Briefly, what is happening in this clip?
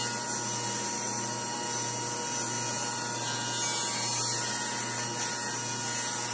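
Table saw running steadily while a long sheet panel is fed through the blade, its motor whine holding one pitch.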